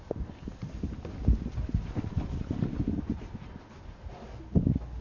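Footsteps of several children walking across a floor: an irregular run of light knocks and scuffs, with one louder thump about four and a half seconds in.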